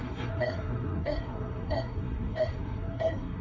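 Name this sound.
patient monitor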